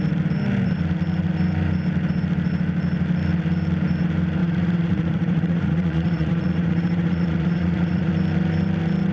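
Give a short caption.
Quadcopter's electric motors and propellers whining steadily in flight, heard from the onboard camera.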